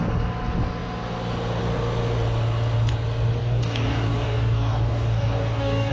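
Kubota KX71 mini excavator's diesel engine running steadily under working load while the bucket is swung and lowered into the soil. A second, higher steady tone joins about three and a half seconds in.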